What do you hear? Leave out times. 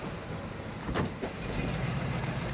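A 1970s Chevrolet Camaro's engine revving and pulling away.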